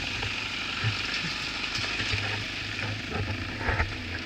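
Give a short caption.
A 4x4 pickup truck's engine running as it drives along a rough, rutted track, with a few knocks and jolts from the uneven surface.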